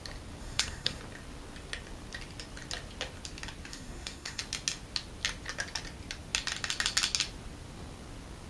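Light plastic clicks and taps from hands working a feeding syringe and a feeding tube's connector, irregular at first, then a quick run of rattling clicks about six and a half seconds in.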